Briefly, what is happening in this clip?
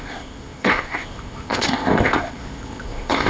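A hand hoe chopping into soil.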